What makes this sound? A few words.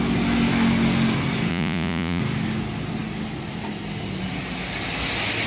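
wrench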